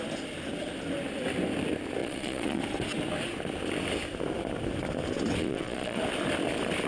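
Snowboard base scraping and sliding unevenly over packed snow as the rider skates along with one foot free, with jacket fabric rustling against the camera and a sharp knock about three seconds in.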